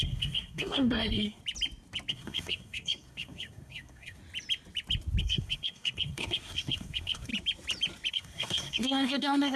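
A lone domestic duckling peeping over and over, short high peeps several a second. These are the calls of a duckling separated from its brood.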